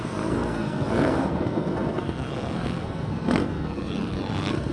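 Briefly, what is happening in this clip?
Motocross dirt bike engine heard from the rider's helmet camera, revving up and dropping back again and again as the rider works through the gears.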